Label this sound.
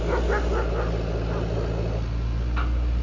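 RC excavator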